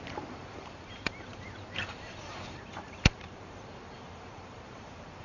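A few scattered sharp clicks and ticks from a fishing rod and reel being handled over quiet open-water ambience. One louder, sharp click comes a little past halfway through.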